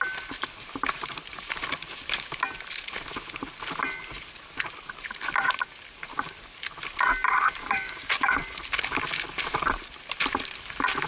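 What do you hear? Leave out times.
Footsteps of a hiker and a dog on a rocky, gravelly trail, with irregular clicks, scrapes and rattles of the dog's harness and pack and the hiker's gear.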